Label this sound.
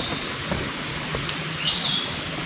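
bird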